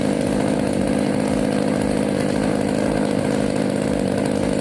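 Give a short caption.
50cc gasoline engine of an RC biplane running on the ground, spinning its propeller with a steady buzzing note.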